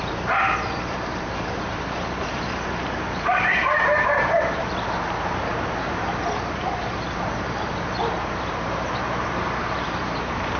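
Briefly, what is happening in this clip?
A dog barking.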